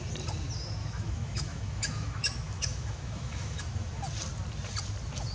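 Outdoor ambience: a steady low rumble, with several brief high chirps and sharp clicks scattered through it, and one short high squeak falling about half a second in and another rising near the end.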